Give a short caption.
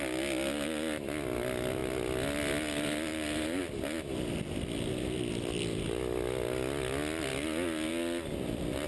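Pit bike's single-cylinder engine at race pace, its pitch climbing and dropping over and over as the throttle is opened and shut through corners and straights, heard from a helmet-mounted camera.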